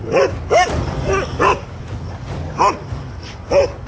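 Dogs barking in short, sharp barks, several in quick succession and then a few more spaced out. It is territorial barking aimed at driving off an intruding lizard.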